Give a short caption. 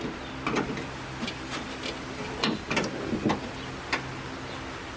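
Scattered clicks and knocks of a windshield wiper arm and blade being handled and set back in place against the plastic cowl, over a steady low hum.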